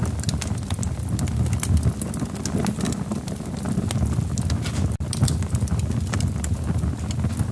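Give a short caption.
Wood fire burning in a fireplace, crackling with many scattered sharp pops and snaps over a steady low rumble.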